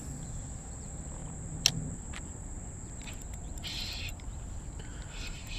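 Outdoor insect drone: a steady high-pitched buzz of crickets or similar insects, with a few short buzzy swells near the middle and the end. A single sharp click a little over one and a half seconds in stands out above it.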